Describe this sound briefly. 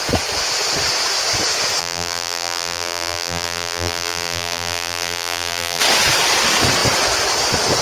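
Flowing river water, a steady rushing hiss.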